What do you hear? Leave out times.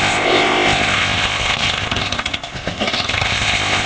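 Swaraj 744 XT tractor's three-cylinder diesel engine running under load while pulling a loaded trolley over rough ground. Its revs rise and fall, dipping briefly several times.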